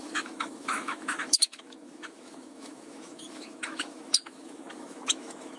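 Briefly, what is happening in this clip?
Puppies playing: scattered short sharp squeaks and clicks at irregular intervals over a steady low hum.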